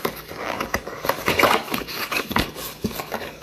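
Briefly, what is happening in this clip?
A cardboard retail box being handled and clear plastic packaging crinkling as the compression shorts and protective cup are pulled out.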